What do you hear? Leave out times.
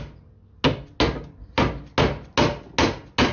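A hammer striking a wooden block to drive a new front crankshaft oil seal into a stamped steel timing cover held in a vise. There are two blows.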